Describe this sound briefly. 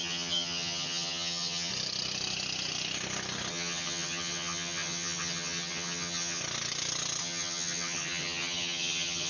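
Engine-driven rice threshing machine running steadily: a constant engine drone under an even high rushing noise as rice sheaves are fed into the threshing drum.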